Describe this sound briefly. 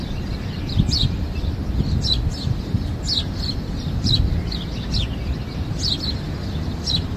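A bird chirping over and over.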